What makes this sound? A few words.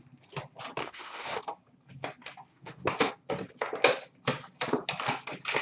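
card packaging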